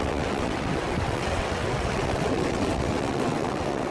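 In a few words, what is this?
surf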